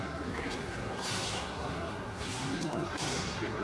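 Steady outdoor background noise with indistinct voices of people nearby, mostly in the second half, and a sharp click about three seconds in.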